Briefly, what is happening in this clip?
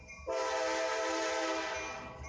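Diesel freight locomotive's air horn, a Kansas City Southern de México unit, sounding a long series of steady blasts.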